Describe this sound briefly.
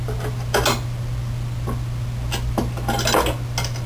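Small wrench and nuts clinking and clicking on steel threaded rod as the nuts holding a printed plastic frame vertex are tightened: a string of irregular metallic clicks.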